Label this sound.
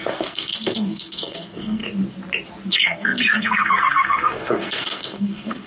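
budgerigar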